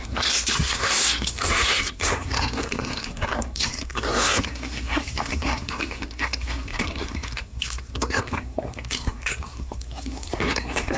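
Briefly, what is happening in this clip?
Close-miked eating sounds: wet chewing and crunching of food in short irregular clicks.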